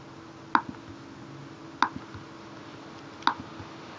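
Computer mouse button clicking four times, a second or so apart, each a short sharp click over near-silent room tone.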